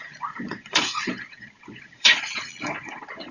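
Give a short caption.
Metal spatula clinking and scraping against an aluminium wok as chicken wings are stirred in sauce, over a faint steady sizzle.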